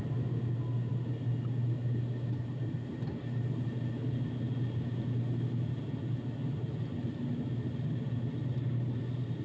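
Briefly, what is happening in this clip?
Cabin noise of an ATR turboprop airliner climbing just after takeoff, heard beside the propeller: the engines and propellers give a loud, steady drone with a deep hum.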